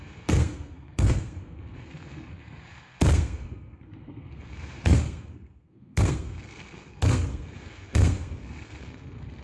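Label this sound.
fireworks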